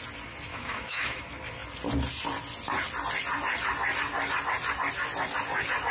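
Wooden spatula stirring thick tomato-onion masala paste in a nonstick pan: a sharp click about a second in, then quick, rhythmic wet scraping strokes from about three seconds in.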